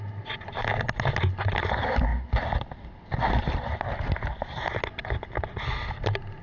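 Handling noise on the camera microphone: a run of knocks, rubbing and crackles with a brief low thump about two seconds in, over the steady low hum of the taxiing aircraft's engines. The knocking stops shortly before the end.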